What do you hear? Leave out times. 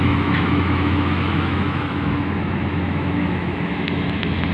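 Kalmar reach stacker's diesel engine running and revving up and down as it handles a tank container.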